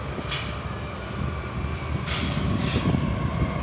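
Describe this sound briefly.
Double-stack container train rolling past on the rails, with a few sharp clicks from the wheels.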